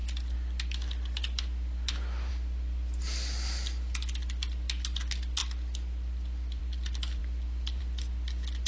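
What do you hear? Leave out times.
Typing on a computer keyboard: irregular runs of key clicks with short pauses, over a steady low hum.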